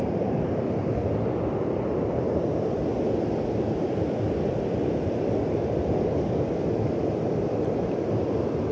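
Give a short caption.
Steady, even rushing of moving water, with no distinct sounds standing out.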